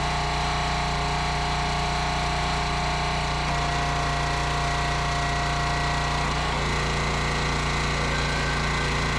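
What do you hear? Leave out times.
Small gasoline engine of a 22-ton hydraulic log splitter running steadily, driving the hydraulic pump while logs are split.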